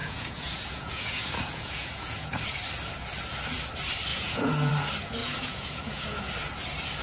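Cloth mop head scraping and rubbing across a bare concrete floor as it is pushed back and forth, with a brief voice sound about halfway through.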